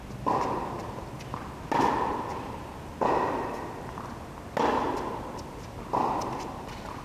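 Tennis ball struck back and forth by rackets in a baseline rally: six sharp hits, roughly one every second and a half, every other one louder. Each hit rings on in the echoing indoor tennis hall.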